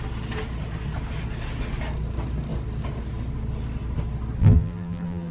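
Small water tank lid being handled and set into its opening in a fiberglass hull, with faint light knocks and one solid thump about three-quarters of the way through as it seats, over a steady low hum.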